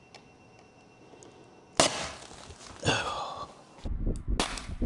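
A sudden loud crack about two seconds in, then a second burst about a second later: a LiFePO4 battery pack's cell terminals being shorted out, arcing. A low rumble follows near the end.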